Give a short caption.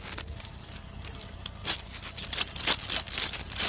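Baseball trading cards being handled.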